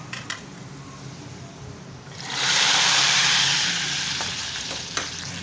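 Hot ghee tempering (baghar) with fried onions and curry leaves poured into cooked dal: a sudden loud sizzle about two seconds in that fades away over the next few seconds. A few light clicks come just before it and one near the end.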